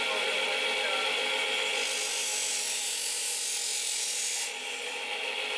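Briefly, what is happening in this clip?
Electric bench grinder running with a steady whine while a hand-forged steel knife blade is held against its wheel, the grinding hiss coming in two stretches.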